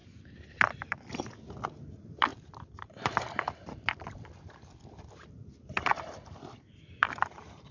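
Rustling and scraping of a fabric holdall being rummaged through by hand, with irregular sharp clicks and knocks scattered through.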